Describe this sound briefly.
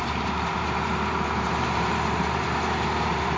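Claas Dominator 108 combine harvester's diesel engine running steadily under a haze of working machinery noise.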